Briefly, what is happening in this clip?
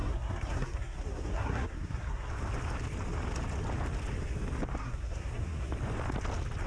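Heavy wind buffeting on the microphone during a gravel-bike descent, over the steady crunch of tyres on loose gravel and frequent small rattles and clicks as the bike bounces over stones.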